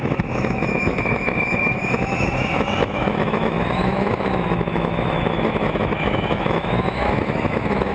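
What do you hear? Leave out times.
Unlimited hydroplane's Lycoming T55 turbine engine running hard at racing speed, heard from inside the cockpit along with steady wind and water rush. Its whine drifts up and down in pitch as the throttle changes.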